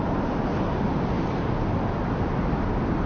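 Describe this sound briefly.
Steady rushing road noise from riding a 2000 W e-bike with a geared motor.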